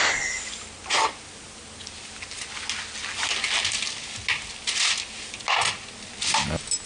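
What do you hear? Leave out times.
Scattered sharp clicks, knocks and rustles of a man handling things in a quiet room, including the rubber gloves he pulls on, from the TV drama's soundtrack.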